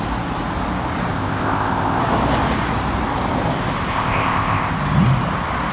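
Steady outdoor road-traffic noise, a continuous rumble and hiss of passing vehicles. Near the end one engine rises in pitch as a vehicle speeds up.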